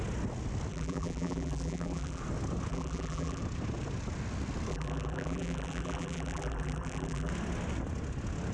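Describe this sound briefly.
Go-kart engine running steadily at speed, picked up by a camera mounted on the kart.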